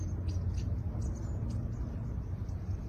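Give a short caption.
Wild birds chirping in the trees.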